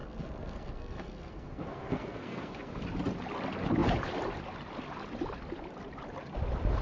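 Wind buffeting the microphone over lake water, with a louder burst of rough noise about three and a half seconds in and a stronger gust rumbling near the end.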